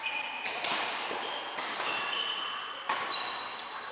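Badminton rally: several sharp cracks of rackets striking a shuttlecock, with high-pitched sneaker squeaks on the court floor between the hits.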